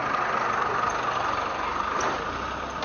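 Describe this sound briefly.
An engine running steadily beside a street.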